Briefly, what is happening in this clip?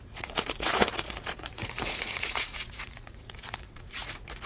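Box wrapping and foil trading-card packs crinkling and tearing as a sealed box of football cards is opened and its packs handled and ripped open. The crinkles and rips come at irregular intervals, with several louder bursts.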